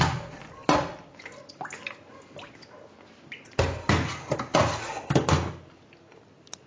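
Stainless-steel colander of blanched pork liver being shaken and knocked about in a steel sink to drain, with metal clatter and water dripping. A series of separate knocks that thin out in the last second or two.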